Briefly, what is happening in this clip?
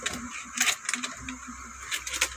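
Thin plastic shoebox panels being folded along their creases by hand, giving irregular sharp clicks and crackles, a few of them louder.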